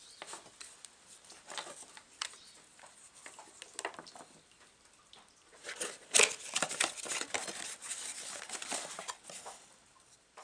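Hands handling parts on a wooden bench, with small clicks and knocks, then a cardboard box being opened and a CAV 296 fuel filter element pulled out of it. Cardboard scrapes and rustles for a few seconds, with one loud sharp snap about six seconds in.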